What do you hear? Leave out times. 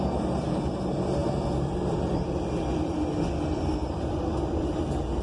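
Cummins Westport L9N natural-gas engine and Voith automatic transmission of an ENC Axess transit bus, heard from inside the passenger cabin as a steady low drone.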